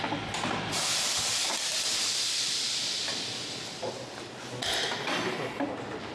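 A loud hiss that starts suddenly about half a second in and slowly fades, with a few sharp clicks and knocks.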